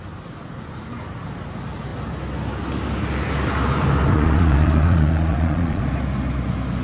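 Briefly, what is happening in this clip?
A motor vehicle driving past.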